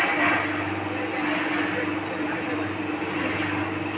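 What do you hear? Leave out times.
Fryums roaster machine running: a steady motor hum that does not change.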